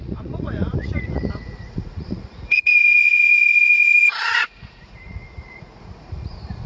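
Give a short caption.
Harsh blue-and-gold macaw screeches, about six short ones spread through, alternating with loud, steady, high whistle blasts.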